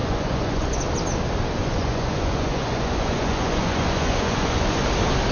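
Steady rushing noise of an outdoor nature ambience, with a few quick, high chirps about a second in and again near the end.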